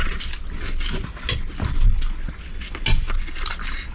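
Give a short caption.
Spoons clinking and scraping against a serving bowl and metal pots as rice and adobo are dished onto banana leaves, with scattered light knocks, over a steady high-pitched whine.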